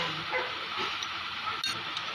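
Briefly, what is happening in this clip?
A dog whimpering and yipping in short, repeated calls, some sliding down in pitch.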